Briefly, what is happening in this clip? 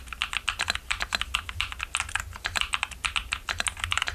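Continuous fast typing on a modded Klim Shift mechanical keyboard with Blueberry Lemon switches and Cherry-profile dual-shot dye-sub PBT keycaps: a dense, unbroken stream of key clacks.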